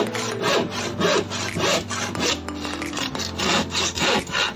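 Hand saw cutting through a plywood sheet in steady back-and-forth strokes, about one and a half a second, with a brief pause about three seconds in.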